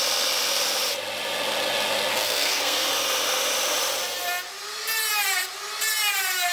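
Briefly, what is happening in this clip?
A coping saw cutting a wooden block with quick, rhythmic back-and-forth strokes.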